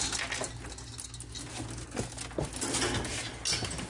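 Dry pet food and a dish clinking and rustling inside a wire ferret cage as a ferret is fed, with scattered sharp clicks and knocks, the loudest about halfway through and near the end.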